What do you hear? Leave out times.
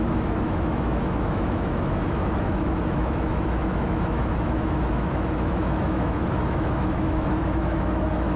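TVS Apache 200 single-cylinder motorcycle engine running steadily at cruising speed, with road and wind noise, echoing inside a road tunnel.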